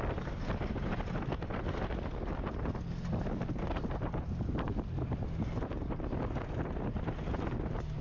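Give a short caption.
Heavy wind buffeting on the microphone of a GoPro on an open-top Jeep Wrangler driving across sand, with the Jeep's engine running steadily underneath.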